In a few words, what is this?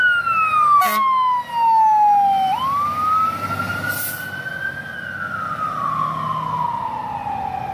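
fire truck siren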